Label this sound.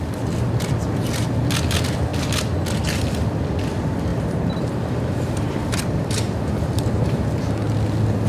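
hum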